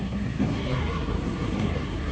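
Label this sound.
ATV engine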